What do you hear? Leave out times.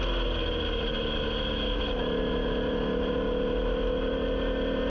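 Air-cooled 1200cc VW flat-four of a Formula Vee race car running hard at racing speed, heard onboard over wind and road noise.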